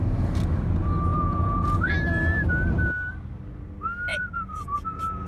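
Someone whistling a few held notes that step up and down in pitch, over the engine and road rumble of a Volkswagen T4 van heard inside the cabin. The rumble drops away about three seconds in, leaving the whistling clearer.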